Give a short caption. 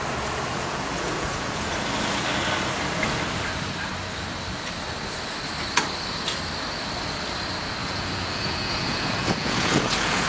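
A tram running along its rails: a steady rumble of wheels and running gear.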